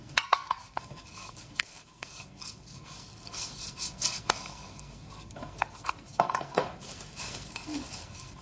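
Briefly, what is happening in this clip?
Stainless steel mixing bowl being handled: irregular sharp clinks and knocks of eggs and utensils against the metal, with stirring and scraping inside the bowl.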